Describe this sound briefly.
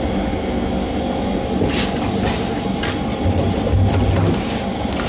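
Knocks, clicks and light rattles of a loose laptop keyboard and a boxed SSD being handled and set down on a desk.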